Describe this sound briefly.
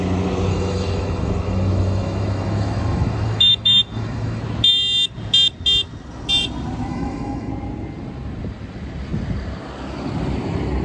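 Farm tractors driving past one after another, their diesel engines rising as each one nears and fading as it goes by.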